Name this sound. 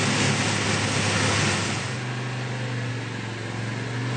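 V8 engine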